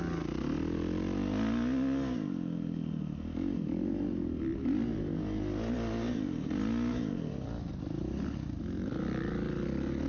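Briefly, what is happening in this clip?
Kawasaki KX125 two-stroke dirt bike engine revving up and down again and again as it is ridden hard around a motocross track, shifting through the gears, heard from on board the bike.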